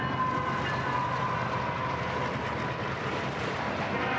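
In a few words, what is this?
freight train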